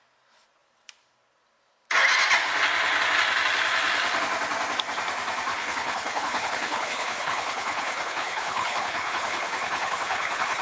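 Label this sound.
motorcycle engine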